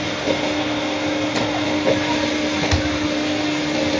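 Chairlift drive machinery humming steadily on one pitch, with a single knock about three seconds in.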